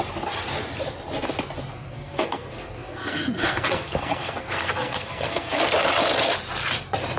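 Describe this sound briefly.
Cardboard model-kit box being handled and opened: scattered taps and scrapes of the card.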